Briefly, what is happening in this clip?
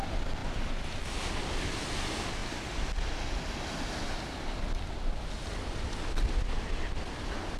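Waves breaking on a stony beach, with strong wind noise buffeting the microphone.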